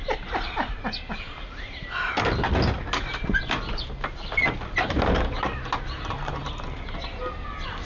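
Two heavy knocks or thumps about two and a half seconds apart, among lighter clicks and knocks, with birds chirping in the background.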